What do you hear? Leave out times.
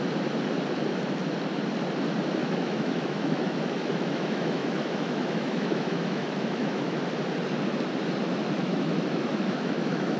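Steady rush of a fast river running over rocky rapids, an even, unbroken noise of moving water.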